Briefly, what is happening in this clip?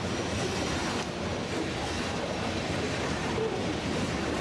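Coal hopper cars rolling past: steady wheel and rail noise with clicking over the rail joints and short wheel squeals.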